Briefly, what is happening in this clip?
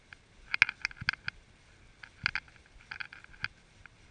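A horse being ridden at a walk on a leaf-covered trail: irregular light clicking and rattling in quick clusters, the kind made by tack moving with the horse's steps.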